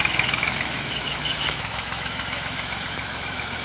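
Massey Ferguson 240 tractor's three-cylinder diesel engine idling steadily.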